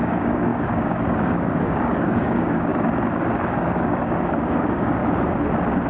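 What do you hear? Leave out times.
Helicopters in flight, their rotors and turbine engines making a loud, steady noise that does not let up.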